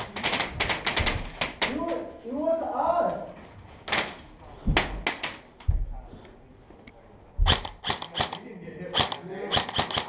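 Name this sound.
paintball marker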